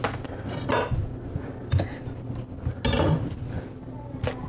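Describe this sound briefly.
Chef's knife knocking on a cutting board while cutting fresh dill.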